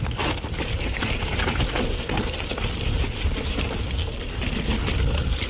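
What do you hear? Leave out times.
Mountain bike riding over a rough trail: tyres running over stones and gravel, with frequent sharp clicks and rattles from the bike.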